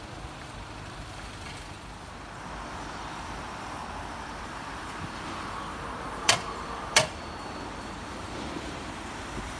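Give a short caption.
Railway station background noise.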